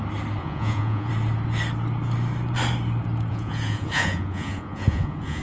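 Hard, gasping breaths from someone out of breath after running, over a low steady train engine hum that fades out about three and a half seconds in. A single sharp thump comes near the end.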